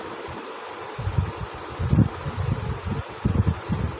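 Low muffled rubbing and bumping from a hand writing with a pen on a notebook page, irregular from about a second in, over a steady background hiss.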